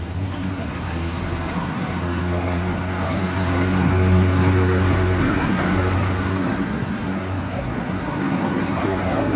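A motor vehicle's engine running with a steady low hum, growing louder to a peak about halfway through and then easing off.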